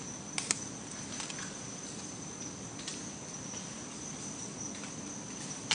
Cremorne, NSW, Australia - Hunt's Lookout Bats at Midnight
Bats making a racket in a small reserve in a residential area of Cremorne..the percussive sounds are their droppings/fruit etc falling to the ground from the treetops... DPA 4060 pair into Earthling Designs (custom) preamps, Zoom H6.. slight EQ roll off to remove some city rumble
Cremorne Point NSW, Australia, January 2017